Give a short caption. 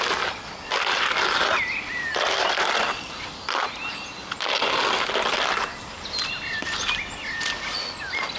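Steel shovel scraping through fresh concrete in a wooden foundation form.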